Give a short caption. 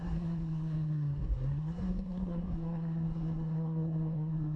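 Car engine heard from inside the cabin, its note climbing under acceleration and falling away off the throttle.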